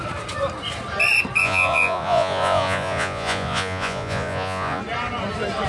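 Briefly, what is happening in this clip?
A basketball bouncing on an asphalt court, scattered knocks under the chatter and shouts of a crowd of onlookers and players.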